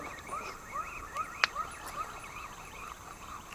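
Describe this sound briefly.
A hooked hampala barb thrashing at the surface beside the boat, giving irregular sharp splashes.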